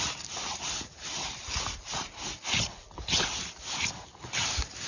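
Irregular rustling and brushing of moss and low forest plants as someone moves and handles the undergrowth, with a couple of soft thuds.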